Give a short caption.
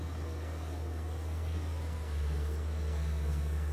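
Large Caterpillar tracked excavator's diesel engine working under load as the machine crawls and swings its boom.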